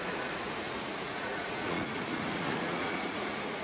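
Steady rushing mechanical noise with a faint high tone running through it, without distinct knocks or strokes.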